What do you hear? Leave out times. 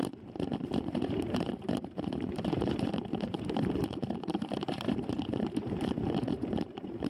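Mountain bike ridden over a rough dirt singletrack, heard from a bike-mounted camera: a constant rough rumble from the tyres and frame, broken by dense irregular rattles and knocks over the bumps.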